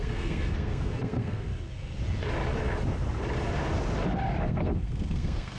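Wind buffeting an action camera's microphone during a fast mountain-bike run, a loud, continuous rumble that eases briefly near the end.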